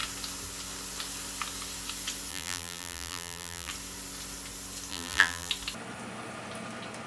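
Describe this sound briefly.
Battered acacia flower fritters deep-frying in hot oil in a stainless saucepan: a steady sizzle with many sharp crackles and pops.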